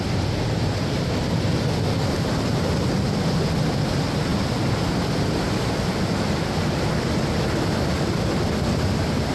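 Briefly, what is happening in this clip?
Waterfall.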